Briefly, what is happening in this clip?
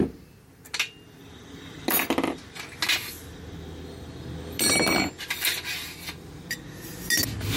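Rusty steel wrenches and tools clinking against a metal pail and each other: a few separate knocks as pieces are lifted out.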